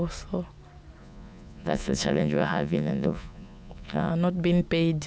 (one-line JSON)
{"title": "Sinazongwe Primary School, Sinazongwe, Zambia - I used to work as a data collector...", "date": "2016-08-06 12:00:00", "description": "At the time I was staying with Zongwe FM, in August 2016, I found two young ladies working there in a group of five youths presenters. After making a recording with Patience Kabuku, here, we are sitting with Monica Sianbunkululu in the yard of Sinazongwe Primary listening to her story of how, as a lady, she found her way as a radio-maker with Zongwe FM. The children of the caretaker are playing in the yard; occasionally they try to attract our attention; we pause and listen to the girls singing across the yard... The radio helped her, she says, even to find a payed job as a data collector at the road construction company...\nThe recording forms part of THE WOMEN SING AT BOTH SIDES OF THE ZAMBEZI, an audio archive of life-story-telling by African women.", "latitude": "-17.25", "longitude": "27.45", "altitude": "496", "timezone": "Africa/Lusaka"}